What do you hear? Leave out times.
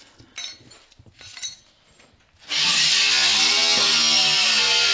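Angle grinder cutting metal, its motor pitch wavering under load.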